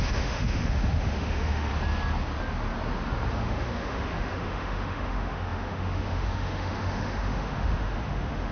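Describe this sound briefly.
Street traffic.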